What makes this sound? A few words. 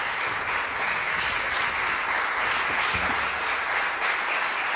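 applause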